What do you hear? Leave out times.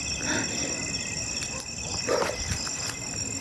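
Night insects, crickets among them, chirring steadily in a pulsing high chorus. Several brief rustles and knocks of handling and movement through undergrowth break in, close to the microphone.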